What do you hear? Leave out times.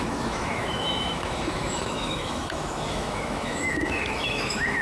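Small birds singing and chirping in the trees, with a few sharp clicks.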